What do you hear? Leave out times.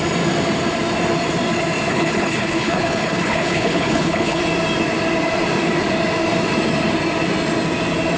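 Freight train wagons rolling past close by.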